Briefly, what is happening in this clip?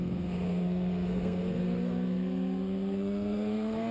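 BMW S1000RR inline-four race engine under load, heard from on the bike.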